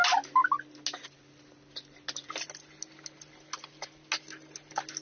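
Hand ratchet clicking in short, irregular runs, with light metal taps of tools on engine bolts, loudest in the first second.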